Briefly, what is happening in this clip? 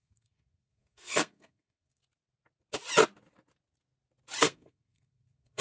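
Cordless drill driving screws into wood: five short bursts.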